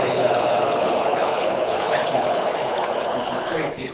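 Steam jet from a hat-blocking steamer hissing steadily onto a Panama straw hat on its block, softening the straw for shaping. It drops away just before the end.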